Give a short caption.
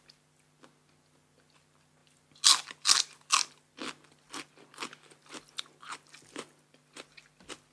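A person eating crunchy food close to the microphone: a few faint chewing clicks.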